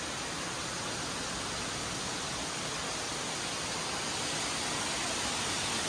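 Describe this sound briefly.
Steady rush of flowing river water, an even hiss with no rhythm.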